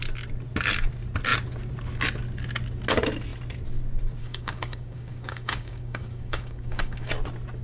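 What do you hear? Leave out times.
Paper pages being pulled off and pressed onto the binding discs of a disc-bound planner, with paper handling: an irregular string of sharp clicks and snaps.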